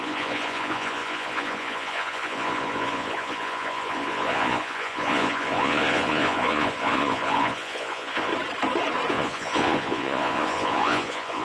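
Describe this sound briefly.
Shallow stream water running and splashing over rocks, churned by a 6x6 RC crawler, with a faint thin whine from its electric drive that comes and goes.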